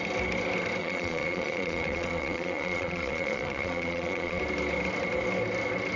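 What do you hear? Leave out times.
LeBlond engine lathe running steadily under power while cutting threads on a steel bar, a constant high whine over a mechanical hum with faint ticking.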